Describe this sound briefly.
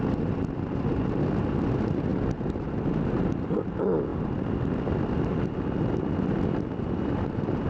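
Wind rushing over the microphone of a Triumph motorcycle cruising at road speed, heard as a steady, dense low rumble mixed with the bike's running engine.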